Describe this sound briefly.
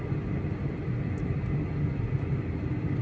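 A car driving, heard from inside the cabin: steady low engine and tyre rumble.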